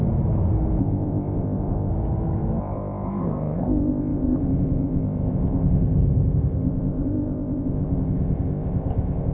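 Ferrari 296 GTB's twin-turbo V6 pulling with its pitch slowly climbing, an upshift about three and a half seconds in that drops the pitch, then the engine note slowly falling for the rest of the time, over steady road and wind noise.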